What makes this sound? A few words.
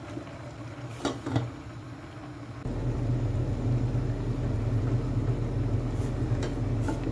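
cooking pot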